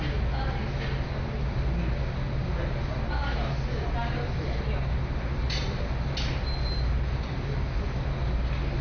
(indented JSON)
{
  "title": "Dacheng Road - In the restaurant",
  "date": "2013-08-14 15:16:00",
  "description": "in the Hot Pot, Traffic Noise, Sony PCM D50 + Soundman OKM II",
  "latitude": "24.91",
  "longitude": "121.15",
  "altitude": "165",
  "timezone": "Asia/Taipei"
}